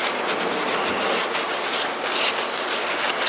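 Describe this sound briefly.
A paper towel rubbing and rustling in a run of short, scratchy, irregular strokes as a new oil pump gear is wiped off by hand.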